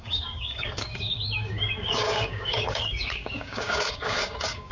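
Scraping and rubbing as an old mechanical bathroom scale is shifted over gravelly soil and a bicycle trailer's wheel is set onto it, with several short knocks.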